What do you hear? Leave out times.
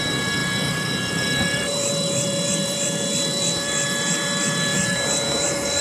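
Automatic electric air pump running steadily, a motor whine with a buzzy edge, inflating the Coody inflatable gear.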